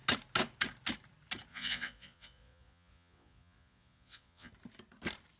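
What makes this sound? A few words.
hammer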